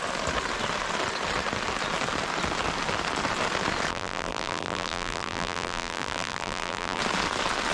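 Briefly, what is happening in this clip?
Heavy rain falling in a steady hiss.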